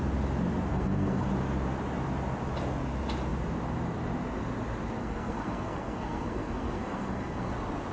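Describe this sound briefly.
Steady outdoor rumble of a departing Southeastern electric multiple unit and road traffic.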